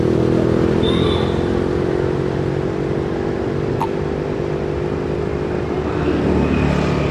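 A motor vehicle engine running steadily, with a single sharp click about halfway through.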